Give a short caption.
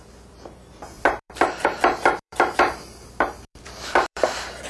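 Chef's knife mincing peeled shallots on a wooden cutting board.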